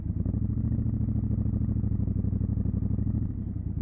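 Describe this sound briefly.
Triumph Scrambler 1200 XC's 1200 cc parallel-twin engine idling.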